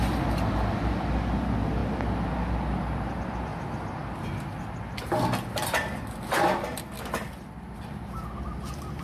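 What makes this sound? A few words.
metal clatter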